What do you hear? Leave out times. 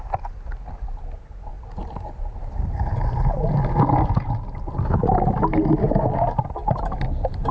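Muffled underwater rumble and water noise picked up by a submerged camera as a spearfisher swims, broken by many scattered clicks and knocks.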